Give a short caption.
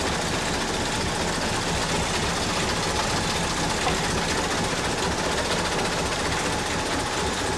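Steady mechanical running noise of a jaw crusher's feed, where a vibrating grizzly screen feeds rock into the crusher, with no change in level.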